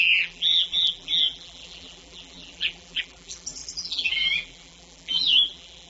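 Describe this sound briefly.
Wild birds calling throughout, a busy mix of high chirps, quick down-sweeping whistles and rapid trills in clusters separated by short pauses.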